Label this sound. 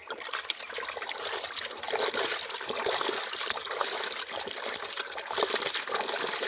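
water splashing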